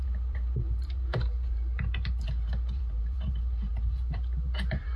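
Scattered light clicks and taps of a chainsaw's plastic housing parts being handled and fitted together by hand, with a sharper click about a second in and a quick run of clicks near the end.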